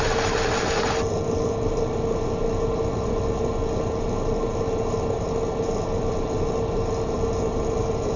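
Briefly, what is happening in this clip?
Electric pottery wheel motor running at a steady speed with a constant hum.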